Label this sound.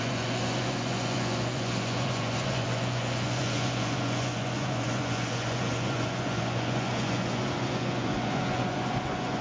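combine engine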